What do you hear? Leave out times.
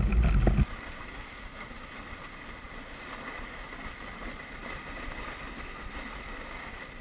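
Off-road motorcycle engine running hard, with knocks and rattles from the rough trail, heard through a camera mounted on the bike.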